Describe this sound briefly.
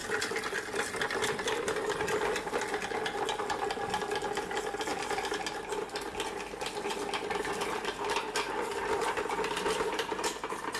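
Bar spoon stirring a whisky cocktail over ice in a metal mixing tin: a steady, rapid rattle and clink of ice cubes against the metal.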